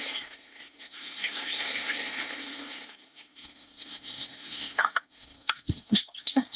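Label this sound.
liquid pouring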